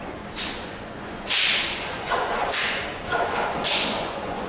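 Train wheels clacking over rail joints and pointwork as an Underground train approaches the platform: a row of sharp clacks about a second apart, each ringing briefly.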